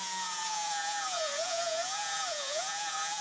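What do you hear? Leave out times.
Small pneumatic cut-off wheel cutting off a steel edge of a new 1971 Mustang upper control arm, a trim needed because that edge hits the body. Its whine wavers up and down in pitch as the disc bites.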